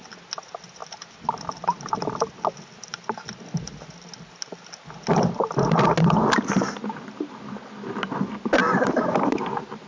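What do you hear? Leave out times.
Water splashing and sloshing at the surface as a spearfisher handles his speargun and a speared gilthead bream, with scattered knocks and clicks of gear.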